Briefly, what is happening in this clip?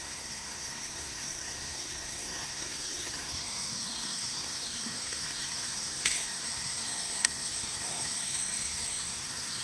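Outdoor field ambience: a steady high insect trill over a hiss of crickets, broken by a few sharp clicks.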